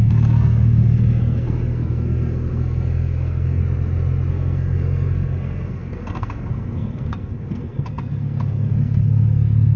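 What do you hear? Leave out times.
Car interior noise while driving: a steady low engine and road drone that eases off several times and comes back, with a few faint light clicks.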